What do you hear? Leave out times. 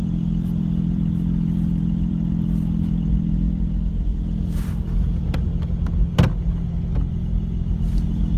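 The 2017 Mercedes-AMG SLC43's twin-turbo V6 idling with a steady low hum.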